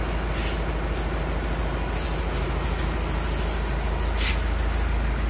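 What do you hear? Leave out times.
Rice mill machinery (hullers and grain elevators) running with a steady low drone.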